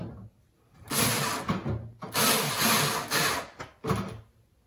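SKIL cordless electric screwdriver running in several short bursts, the longest about a second, driving a screw into the microwave trim kit's metal mounting bracket.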